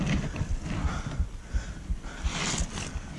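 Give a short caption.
Hard, gasping breathing of a mountain biker who has just crashed and is down in the scrub, with rustling of dry leaves and small knocks as he shifts on the ground.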